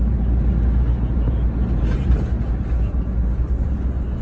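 Steady road noise inside the cab of a moving motorhome: a deep, even rumble of engine, tyres and wind.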